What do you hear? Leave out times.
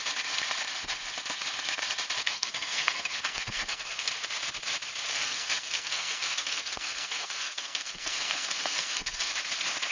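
Whole bilong-bilong (moonfish) frying in hot oil in a wok: a steady, dense sizzle full of rapid crackling and popping.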